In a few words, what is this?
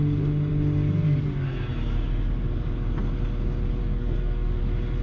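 loader engine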